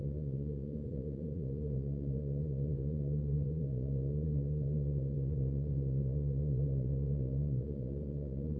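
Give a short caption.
Steady low engine rumble with a low hum, muffled as heard from inside a pickup's cab.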